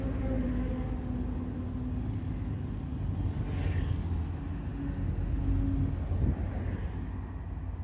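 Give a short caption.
Twin WDG3A diesel locomotives (ALCO 16-cylinder engines) approaching with a deep, building engine hum.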